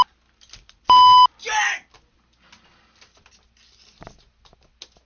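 Two loud, identical high beeps, each about a third of a second long, cutting in between bursts of shouting: censor bleeps laid over the yelling. After them only faint knocks and rustles.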